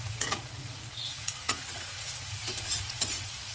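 Onions and green peas frying in oil in a metal kadhai, a steady sizzle, with a spatula stirring and clicking against the pan about five times.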